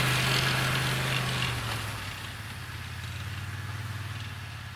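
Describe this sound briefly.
Snowmobile engine running under throttle as it pulls away, its pitch rising and falling.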